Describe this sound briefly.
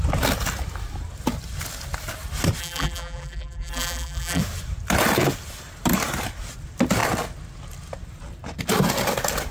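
Steel shovel scraping and clanking against a metal wheelbarrow as wet cement mix is turned over: quick uneven scrapes and knocks, some sharp.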